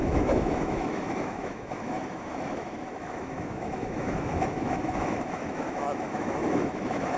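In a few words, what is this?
skiing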